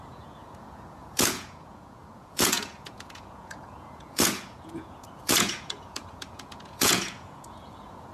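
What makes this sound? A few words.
air pistol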